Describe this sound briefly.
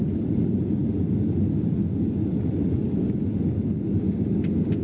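Jet airliner rolling out on the runway after landing, heard from inside the cabin: a loud, steady, deep rumble from the wheels on the runway and the engines.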